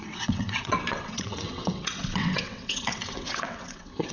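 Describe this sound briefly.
Eating at a table: chopsticks and spoons clicking against porcelain plates and bowls while grilled sea bream is picked apart, with chewing and mouth sounds.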